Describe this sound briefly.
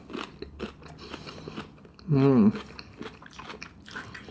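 Close-miked chewing of a crunchy piece of red bell pepper with wet, crackly mouth sounds.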